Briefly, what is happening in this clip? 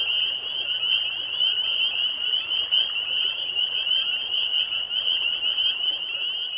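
Dense chorus of spring peepers.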